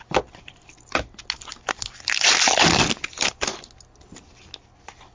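Hockey trading cards and a foil pack wrapper being handled by hand. Light clicks and rustles, with a burst of crinkling a little over two seconds in.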